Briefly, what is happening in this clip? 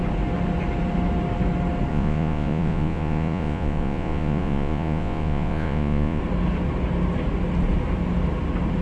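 Steady drone of a cargo ship's engine and on-board machinery, heard on the open deck.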